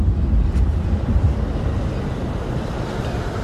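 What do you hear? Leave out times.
Road traffic noise: a steady, low rumble of vehicles driving on a city street.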